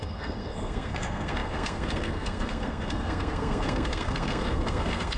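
Haibike AllMtn e-mountain bike rattling over a rocky trail section, with many sharp knocks and clicks over a steady low rumble of tyres and wind.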